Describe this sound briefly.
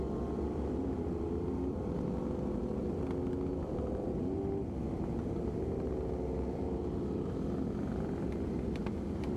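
Several motorcycle engines running at parade pace. Their pitches rise and fall over a steady low rumble.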